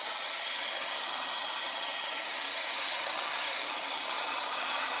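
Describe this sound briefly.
Handheld electric heat gun starting up with a click.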